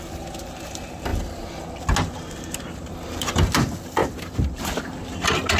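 Irregular sharp knocks and clanks, about seven of them, the loudest a little before the middle: a collapsible crab pot's frame and clips being handled and closed up, knocking against the side of an aluminium dinghy.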